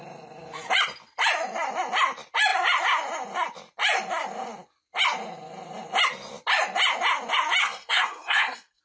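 A small short-haired dog barking in quick runs, with some growling between barks, as it faces its own reflection in a glass cabinet door.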